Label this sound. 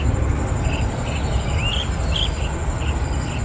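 jet airliner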